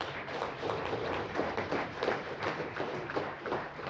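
A crowd applauding: a dense, irregular patter of many hands clapping.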